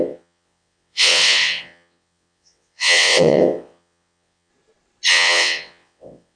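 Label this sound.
breathing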